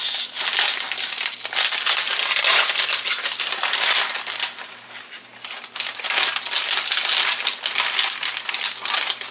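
Plastic foil snack-kit pouch crinkling as it is pulled open and handled, in irregular rustling bursts with one sharp, louder crackle about two seconds in and a brief lull about halfway through.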